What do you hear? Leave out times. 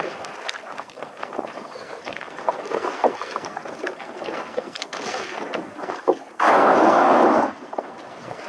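Water sloshing and splashing around a plastic kayak hull as it is paddled in, with small knocks and taps.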